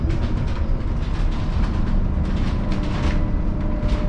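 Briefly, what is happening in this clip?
Cabin noise inside a Scania Citywide battery-electric bus on the move: a steady low road rumble with frequent clicks and rattles from the interior fittings, and a faint thin whine that drifts slowly upward in pitch.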